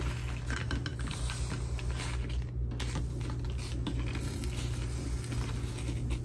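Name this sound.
dried chiles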